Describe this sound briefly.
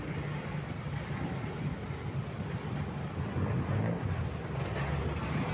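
Motorcycle riding through road traffic: steady engine and road noise.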